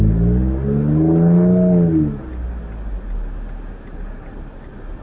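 Car engine revving up as the car pulls away from a near stop, rising in pitch for about two seconds and then falling away, followed by a steadier, quieter driving rumble.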